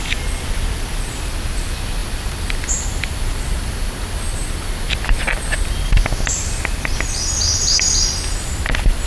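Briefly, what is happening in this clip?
Birds chirping in short, repeated calls, with sharp clicks at irregular times over a low steady background.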